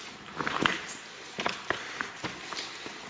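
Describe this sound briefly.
Footsteps and scuffs on rock.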